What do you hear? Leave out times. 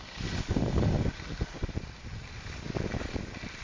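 Wind buffeting the camera's microphone in uneven gusts.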